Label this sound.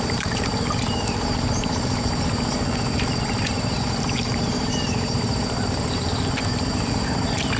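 water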